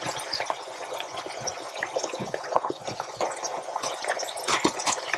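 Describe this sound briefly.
Wooden spoon scraping chopped cabbage out of a plastic tub into a slow cooker, with many small irregular clicks as the pieces drop and the spoon knocks. A steady hiss runs underneath.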